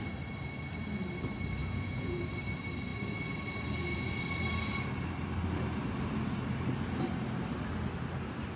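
Siemens Desiro HC double-deck electric multiple unit (RRX class 462) moving past along the platform: a steady rumble of wheels and running gear, with a high, steady electric whine that fades out about four and a half seconds in.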